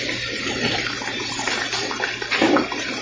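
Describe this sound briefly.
Samosas deep-frying in hot oil.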